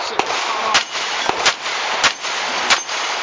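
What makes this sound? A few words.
pistol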